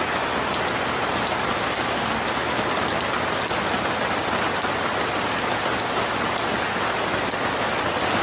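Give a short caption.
Heavy rain falling steadily, with a few sharper drop ticks.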